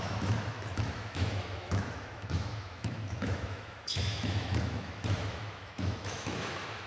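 A basketball bouncing repeatedly on a wooden gym floor, sharp knocks echoing around the hall, with a few short high squeaks from sneakers.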